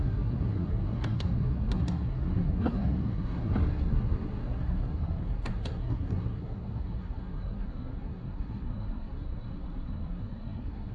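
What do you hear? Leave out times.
Steady low rumble of wind and road noise while riding a bicycle along a street.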